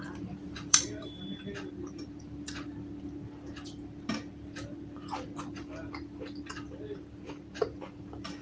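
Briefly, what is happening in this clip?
A person chewing food close to the microphone, with many short, wet mouth clicks and smacks scattered throughout, over a faint steady hum.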